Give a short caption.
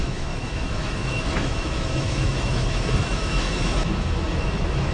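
Steady mechanical rumble with a thin, steady high whine: aircraft and airport machinery noise around a parked airliner during disembarking.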